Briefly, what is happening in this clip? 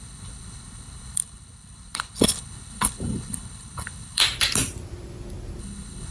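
Scattered small clicks and short crackles of hands handling a glass nail polish bottle and a plastic lip gloss tube: caps twisting and pulling off, wands scraping and tapping. A faint steady hum runs beneath.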